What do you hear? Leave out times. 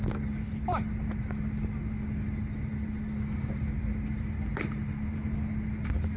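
Outdoor ballfield ambience with a steady low hum, broken by a few sharp pops.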